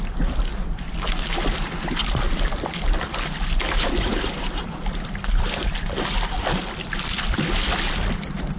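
Hooked salmon splashing and thrashing at the surface of the river in irregular bursts, over a steady low wind rumble on the microphone.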